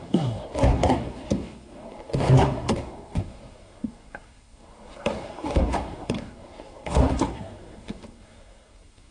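A series of heavy knocks and thuds in several groups, with a short ringing after some of them, the loudest about two seconds in.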